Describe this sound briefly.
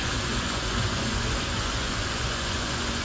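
Steady low hum with an even hiss of background noise, unchanging throughout, with no distinct sounds in it.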